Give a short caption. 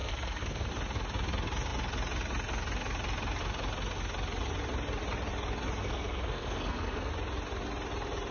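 Diesel engine running steadily at idle with a deep, low throb.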